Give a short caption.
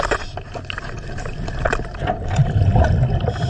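Scuba diver breathing through a regulator underwater.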